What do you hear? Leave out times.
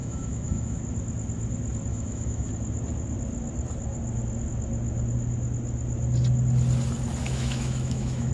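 A cricket trilling steadily at a high pitch over a low steady hum.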